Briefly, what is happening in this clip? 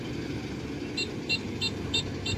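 Kubota DC-70 Plus combine harvesters' diesel engines running steadily under load in muddy, flooded paddy.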